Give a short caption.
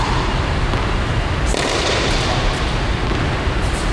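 Tennis ball being struck by rackets and bouncing on a hard court during a rally.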